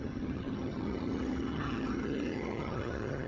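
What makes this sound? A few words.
wind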